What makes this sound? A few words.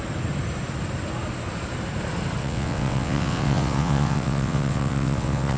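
vehicle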